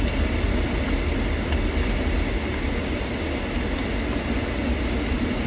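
Steady low rumble inside a car's cabin from the running vehicle.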